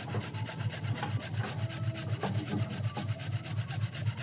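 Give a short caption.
Wooden-framed bow saw cutting by hand through a dry, weathered tree stump.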